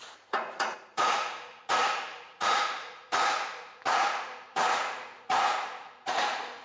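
Hammer blows on a steel Toyota BJ40 Land Cruiser chassis rail, about ten strong strikes at a steady pace of roughly three every two seconds after two light taps, each one clanging and ringing. The rail is being beaten to straighten a bent section flat again.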